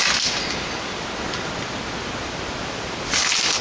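Clear plastic outer sleeve of a vinyl LP rustling and crinkling as the record is picked up and handled, in two short spells, one at the start and one near the end, with quiet room tone between.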